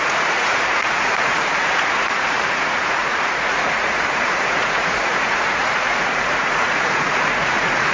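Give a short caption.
Concert audience applauding steadily.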